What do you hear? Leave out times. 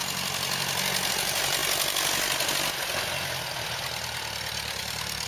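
Vintage tractor engines running, cut together. First comes the Aultman-Taylor 30-60's big four-cylinder engine.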